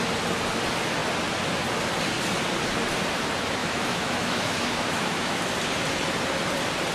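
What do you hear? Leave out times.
A steady, even hiss of noise that holds at one level throughout.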